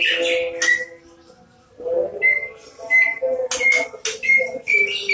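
Female cucak ijo (greater green leafbird) singing: a quick run of short whistled and chattering notes, a pause of about a second near the middle, then more short whistled notes mixed with sharp chips.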